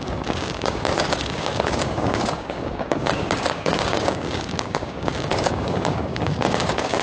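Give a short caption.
Many fireworks and firecrackers going off at once, a dense crackle of bangs and pops.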